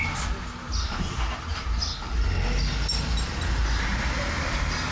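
Rear-loading garbage truck's engine running with a steady low rumble. A short high squeak at the start, and a few light clinks about three seconds in.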